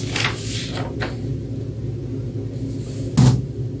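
A single loud thump about three and a half seconds in, over a steady low room hum, with faint rustling in the first second.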